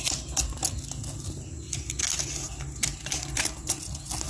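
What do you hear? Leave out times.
Cleaver chopping slices off a fresh bamboo shoot.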